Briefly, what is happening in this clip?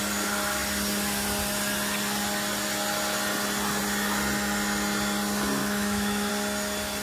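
Agaro electric high-pressure car washer running steadily, a constant motor-pump hum under the hiss of its water jet spraying the car's bodywork.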